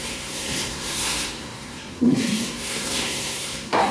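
A duster wiping a whiteboard in several swishing strokes. A short knock comes near the end.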